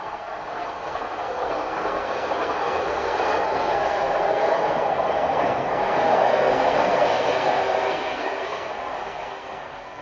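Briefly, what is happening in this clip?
Two-car JR KiHa 40-series diesel railcar running past on the line.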